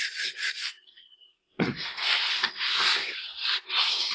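A board eraser scrubbing chalk writing off a chalkboard. It starts with a knock as it meets the board, then about four quick back-and-forth strokes, a short pause, and longer continuous scrubbing.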